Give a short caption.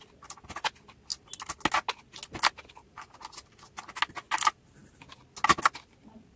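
Keys clicking and clacking on a Redgear Shadow Blade mechanical keyboard, in irregular clusters of strokes with short pauses between them.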